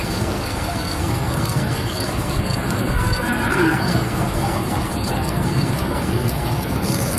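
A farm animal calling once, drawn out, about three seconds in, over a faint steady background hum.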